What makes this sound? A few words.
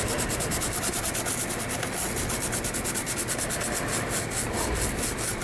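toothbrush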